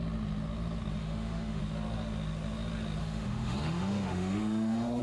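Off-road 4x4's engine running steadily as it wades through the river. About three seconds in it revs up, and its pitch then rises and falls repeatedly as the driver works the throttle to push through the water.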